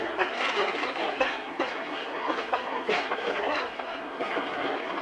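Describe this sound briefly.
Open passenger car riding on logging-railroad track behind Shay #5, a geared steam locomotive: a steady rolling clatter with frequent clanks and jolts.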